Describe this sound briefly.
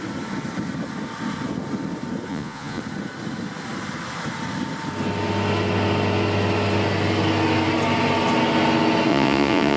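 John Deere tractor engine running as it pulls a cultivator across a field.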